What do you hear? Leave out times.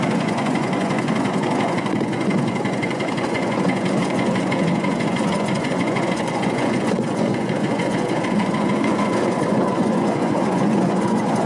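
Miniature 5-inch-gauge live-steam Krauss locomotive running along the track, a steady rapid chatter of exhaust beats and wheels on the rails.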